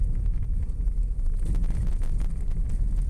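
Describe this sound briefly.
Steady low rumble of a car driving over a packed-snow road, heard from inside the cabin.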